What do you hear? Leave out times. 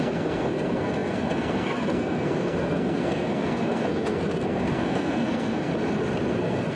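Covered hopper cars of a Canadian National grain train rolling past close by, their steel wheels rumbling on the rails in a loud, steady, unbroken run.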